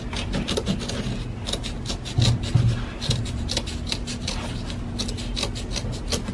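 Small scissors snipping through canvas fabric in a quick series of short cuts, trimming the excess applique material close to the stitching in an embroidery hoop.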